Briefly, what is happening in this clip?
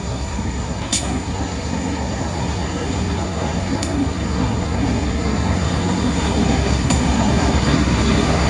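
Diesel freight locomotives passing close by, engines rumbling with a steady high wheel squeal.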